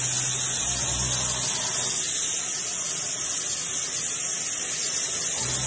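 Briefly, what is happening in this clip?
CNC milling machine roughing hardened Toolox 44 steel (45 Rc) with a 2-inch high-feed cutter: a steady hiss.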